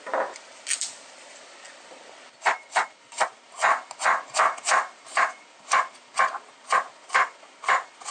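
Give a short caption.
Kitchen food-prep handling sounds: scattered crackly rustles and light knocks from hands working soaked garlic cloves and vegetables.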